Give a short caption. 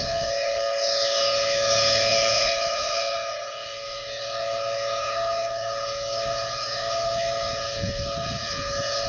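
Federal Signal Thunderbolt 1000T outdoor warning siren sounding a steady alert tone during a siren test: the pitch holds level while the loudness swells and fades as the rotating horn sweeps around.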